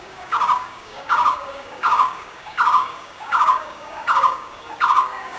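Blue-throated barbet calling: eight short, rolling notes repeated evenly about every three-quarters of a second, starting about half a second in.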